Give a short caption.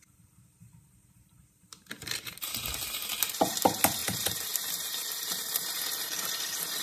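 Ham and an egg frying in oil in a small rectangular tamagoyaki pan.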